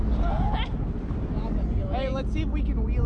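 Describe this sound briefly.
Sea-Doo personal watercraft running at speed across a lake.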